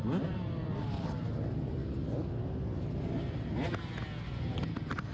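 Motocross dirt bike engine revving up and down repeatedly as it is ridden hard around the track, heard from an on-board camera with heavy wind rumble on the microphone. A few sharp knocks come near the end.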